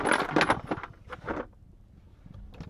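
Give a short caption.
Metal hand tools clinking and clattering in a tool case as it is handled and set down, with brief metallic rings among the clatter.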